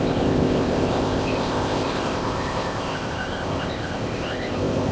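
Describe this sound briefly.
Sea surf breaking and washing up a sandy beach in a steady rush, with wind buffeting the microphone.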